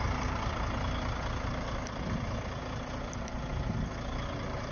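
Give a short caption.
DAF XF105.410 tractor unit's 12.9-litre six-cylinder PACCAR MX diesel idling steadily.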